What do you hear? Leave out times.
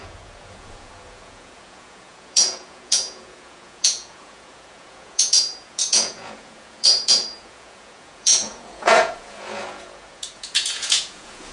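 Metal Beyblade spinning tops clicking and clinking against each other and their plastic parts, a dozen or more sharp metallic clicks at irregular gaps, some in quick pairs.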